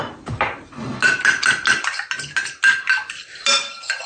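A fork beating eggs and milk in a white ceramic bowl: quick clinks of metal against the bowl, about four or five a second, each ringing briefly. A sharp knock opens it.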